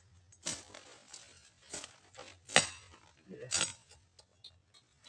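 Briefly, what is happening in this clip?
Leafy undergrowth rustling and crackling in short, separate bursts as stems and leaves are grabbed and pulled by hand.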